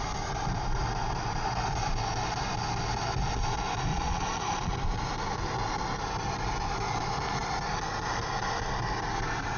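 A P-SB7 spirit box sweeping the FM/AM bands gives a steady hiss of radio static over the low rumble of a car in motion. A few short low thumps come in the first half.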